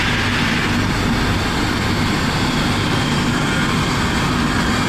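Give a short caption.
Steady drone of a wood-door spray-coating and curing line, with extraction fans and conveyors running and a low hum underneath.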